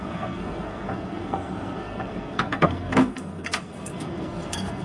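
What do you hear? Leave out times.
J23-40 ton mechanical power press running with a steady hum from its motor and flywheel.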